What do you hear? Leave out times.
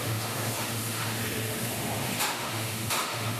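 MIG welding on steel grating bars: a steady electrical hum under continuous crackle and hiss from the arc.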